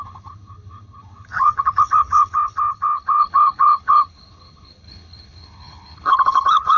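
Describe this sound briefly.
Local zebra dove (perkutut) singing.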